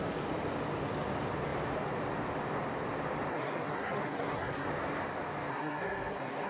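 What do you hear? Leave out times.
Steady loud rumble and hiss of trains in a covered railway station, beside a standing SBB intercity train, with a few faint clicks.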